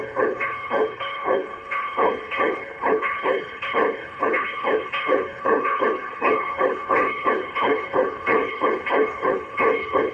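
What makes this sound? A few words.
model steam locomotive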